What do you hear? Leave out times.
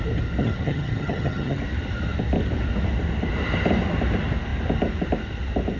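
Keihin-Tohoku Line electric commuter train running along the line, heard from inside the front car. A steady low rumble of wheels on rail comes with frequent clicks over rail joints, and a faint steady whine sits above it.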